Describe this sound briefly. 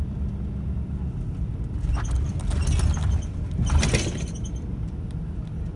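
Shuttle bus driving through city streets, heard from inside: a steady low engine and road rumble.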